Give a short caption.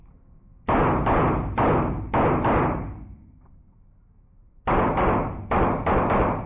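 A shot-timer start beep.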